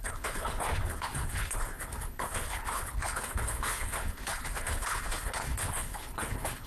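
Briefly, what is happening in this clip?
Table tennis balls clicking off paddles and the table in rallies, a steady run of quick, irregular clicks, with more knocks from neighbouring tables mixed in.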